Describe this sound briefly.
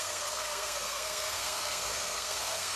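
Small DC motor driving a homemade plastic-gear gearbox, whirring steadily with gear noise as it spins the wheels. Its pitch rises and falls as the speed is changed.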